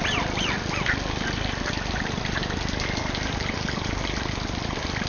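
Steady trickle of running water flowing into a pond, with a few brief high calls in the first second.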